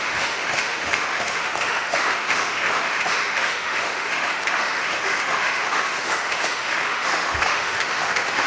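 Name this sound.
applause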